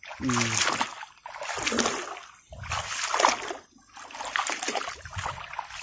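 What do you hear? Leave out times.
Wading through shallow flood water while a fishing net is hauled up out of it hand over hand.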